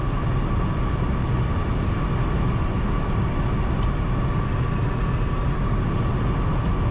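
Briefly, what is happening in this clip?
Cabin sound of a 1991 VW Caddy Mk1 1.6 turbodiesel cruising steadily at about 130 km/h on a wet road: even engine drone with tyre and road hiss and a steady high whine.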